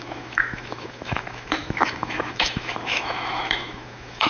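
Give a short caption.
Knife and fork clicking and scraping against a plate as grilled sausage is cut.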